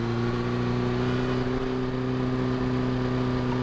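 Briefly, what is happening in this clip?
Honda CB400 Super Four's inline-four engine through a Yoshimura slip-on exhaust, heard while riding.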